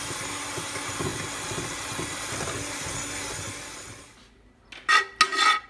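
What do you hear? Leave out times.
Electric hand mixer running steadily in a bowl of batter.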